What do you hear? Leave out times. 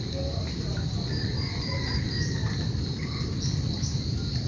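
An insect chirping in short trains of rapid high-pitched pulses, four or five pulses to a train.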